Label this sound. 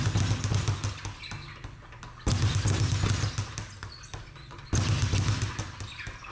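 speed bag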